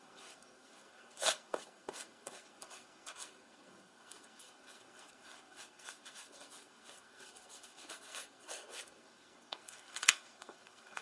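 Close handling noise: knit shirt fabric rubbing and brushing right at the microphone, with scattered light clicks and two sharper knocks, one about one and a half seconds in and a louder one near the end.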